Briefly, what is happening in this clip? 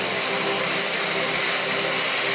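Zipline trolley pulleys running fast along the steel cable.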